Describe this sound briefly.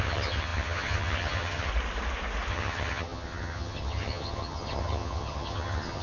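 Wind buffeting the microphone with a steady low rumble, and small birds chirping in many short calls throughout.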